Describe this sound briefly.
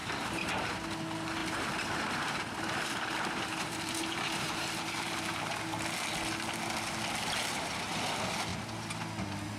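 Hydraulic excavator's diesel engine running steadily under load while its bucket crushes and tears apart barn timbers, with repeated cracking and splintering of wood.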